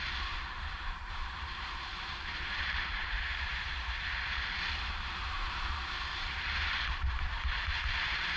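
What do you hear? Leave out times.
Steady hiss and scrape of sliding down a groomed ski slope, rising and falling in waves, with wind buffeting the body-worn camera's microphone as a low rumble.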